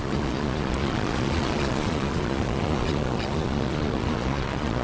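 Fast river water rushing through rapids below a dam, a steady loud rush, with wind buffeting the microphone.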